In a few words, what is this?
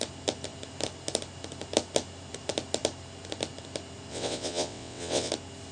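fingernail tapping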